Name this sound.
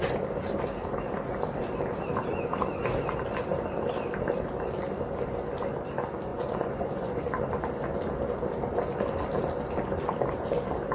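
boiling pot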